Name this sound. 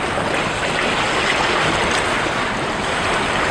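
waves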